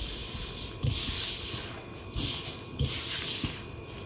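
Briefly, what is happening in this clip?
Nitrile-gloved hands squeezing and kneading a damp, crumbly baking-soda and cornstarch mixture in a bowl.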